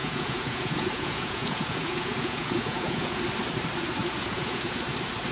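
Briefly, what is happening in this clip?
Water dripping and trickling over wet rock and leaves: a steady wash of water noise with scattered small drop clicks.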